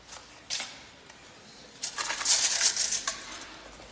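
Metal spoons clinking and rattling against each other in a quick cluster of light strikes about two seconds in, after a single soft click near the start.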